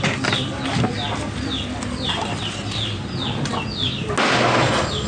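Chicks peeping in short falling cheeps, a few a second, with a few light clicks early on and a short, loud rustling burst about four and a half seconds in.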